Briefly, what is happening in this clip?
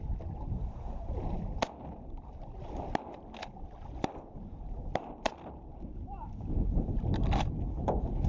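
Shotgun fire from a layout boat.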